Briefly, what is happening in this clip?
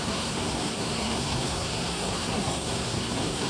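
Loud, steady outdoor background noise.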